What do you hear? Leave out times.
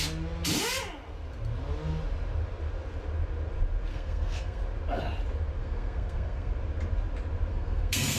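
Big old air compressor running with a steady, wavering hum.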